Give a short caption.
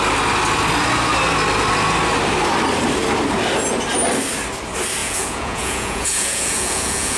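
UD Quester GKE 280 tractor's GH8E diesel engine running as the loaded truck pulls away.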